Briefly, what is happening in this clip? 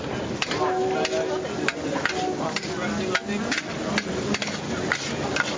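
Tartiflette sizzling in a pan while a utensil stirs and scrapes through it, with frequent sharp clicks of metal against the pan.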